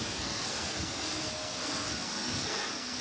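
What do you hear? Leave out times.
KayakPro kayak ergometer's flywheel whirring as the paddle is pulled through continuous strokes, a steady loud rush.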